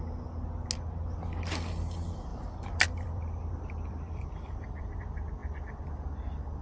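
A cast with a fishing rod and reel: a swish as the line pays out about two seconds in, a sharp click from the reel about a second later, then a quick run of light ticks as the reel is cranked. A steady low rumble lies underneath.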